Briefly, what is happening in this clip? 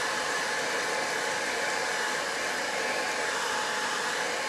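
Handheld hair dryer running steadily, blowing hot air onto cellophane basket wrap to shrink it.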